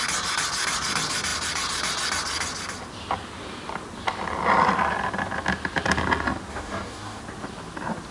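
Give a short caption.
A rusty steel knife blade being sanded by hand, with quiet, steady back-and-forth rubbing strokes.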